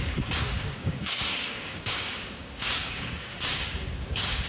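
Steam locomotive's exhaust chuffing as it runs slowly: eight sharp, even chuffs about three-quarters of a second apart, with low knocks from the running gear underneath.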